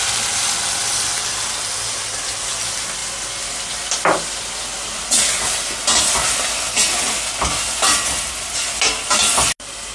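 Food sizzling steadily in a stainless steel pot of courgettes, tomato and beef on a gas hob. From about halfway a metal spoon stirs the pot, scraping and clinking sharply against its sides several times.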